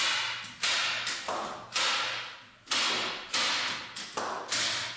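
Hand staple gun firing staples through canvas into a wooden stretcher bar: a string of about nine sharp clacks, irregularly spaced at roughly two a second, each ringing out briefly.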